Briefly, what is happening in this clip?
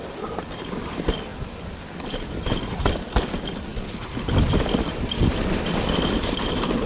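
Mountain bike ridden fast down a dirt trail.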